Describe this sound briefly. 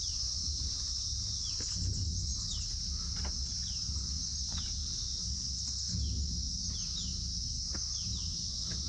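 Insects give a steady, high, even drone.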